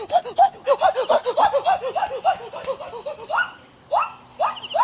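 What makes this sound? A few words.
human panting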